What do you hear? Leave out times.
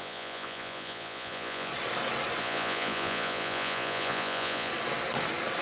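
Squid rings and shrimp sizzling steadily in a frying pan.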